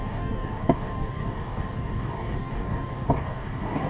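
Idling vehicle engine with a steady low rumble and a thin steady hum, broken by three short sharp clicks: about a second in, at about three seconds and near the end.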